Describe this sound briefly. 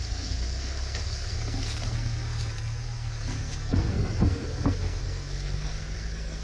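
Off-road car engine running at low revs while driving slowly over a rutted snowy track.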